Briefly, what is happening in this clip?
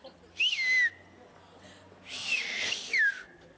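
A woman finger whistling, a finger held in her mouth: three loud, breathy whistle blasts, each sliding down in pitch.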